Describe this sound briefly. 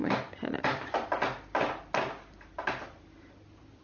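Small glass spice jars clinking and knocking against each other as they are picked up and moved about in a kitchen drawer.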